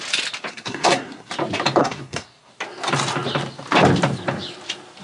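Handling of a new 12 V camper fridge: a run of clicks and knocks with plastic scraping, as of its door and drawers being opened and shut, loudest about three and a half seconds in.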